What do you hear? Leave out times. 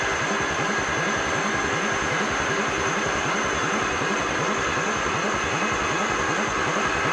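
Benchtop drill press running and drilling steel.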